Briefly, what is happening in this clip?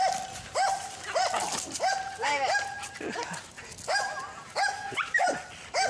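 A dog barking.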